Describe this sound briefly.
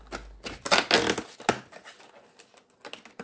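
A cardboard advent calendar door being pried and torn open by hand. Scattered clicks and scrapes.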